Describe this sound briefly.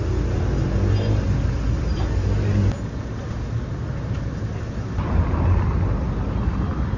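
City street ambience with road traffic running, a steady low rumble under general street noise.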